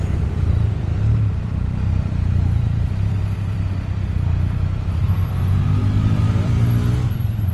Cl., Medellín, La Candelaria, Medellín, Antioquia, Colombia - Entre las lomas y Palmas
Se escucha el flujo de vehículos en hora pico entre la Loma el Encierro y San Julián que se dirijen hacia la avenida Las Palmas.